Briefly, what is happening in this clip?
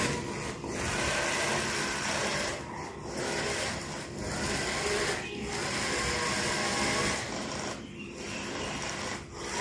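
Small gear motors of a hobby robotic sweeping truck running faintly with a rasping whirr, broken by several brief gaps.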